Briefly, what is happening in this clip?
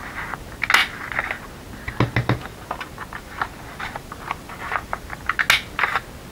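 Handheld heart-shaped paper punch cutting hearts out of white cardstock.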